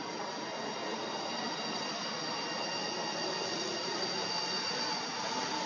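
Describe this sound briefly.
A steady, loud outdoor drone.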